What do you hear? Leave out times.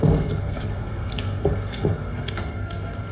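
Eating noises at a meal: a handful of soft smacks and clicks.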